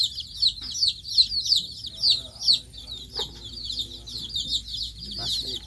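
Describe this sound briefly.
A dense chorus of small birds chirping.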